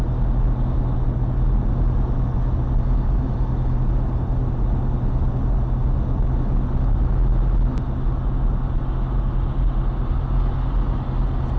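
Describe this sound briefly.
Steady, loud low rumble of road vehicle noise with a constant low hum, unbroken throughout.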